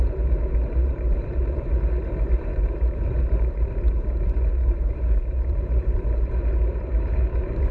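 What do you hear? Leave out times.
Wind buffeting the microphone and tyre noise from a road bike riding at speed: a steady, loud low rumble. A few short knocks and clicks come through.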